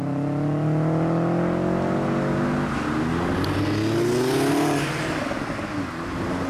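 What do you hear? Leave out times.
Modified car engines accelerating hard, one after another, each revving up in pitch and dropping at gear changes; one car's pitch rises and falls as it goes by.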